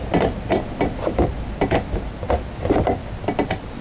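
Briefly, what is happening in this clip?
Irregular clicks and knocks from handling a mat cutter: card shifted under its aluminium rail and the sliding cutting head gripped and set.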